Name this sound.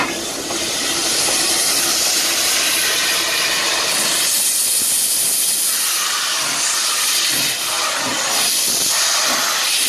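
steam locomotive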